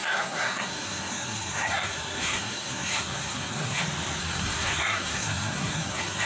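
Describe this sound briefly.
Kitchen knife drawn through a thin sheet of dough against the countertop.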